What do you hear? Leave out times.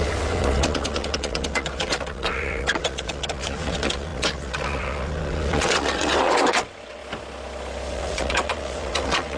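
Bobcat mini excavator's diesel engine idling steadily.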